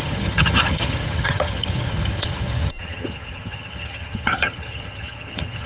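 Small wood campfire crackling, with a few sharp pops over a steady hiss. About halfway the sound cuts off abruptly to something quieter, with a few faint crackles and rustles as crusty bread is handled and broken.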